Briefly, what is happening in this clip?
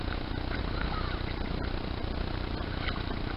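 Steady low rumble with faint, irregular splashes and drips from a paddle dipping into the water on each stroke.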